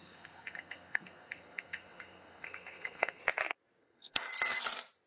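Bialetti Brikka moka pot brewing on an electric hob: a steady high hiss with a stream of small crackling pops as the coffee rises into the upper chamber. It breaks off about three and a half seconds in, and a second later a short, louder rush of hiss lasts under a second.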